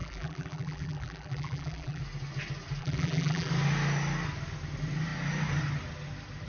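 Small motorcycle engine running, swelling louder about four seconds in as it is revved, with a brief click a little after two and a half seconds.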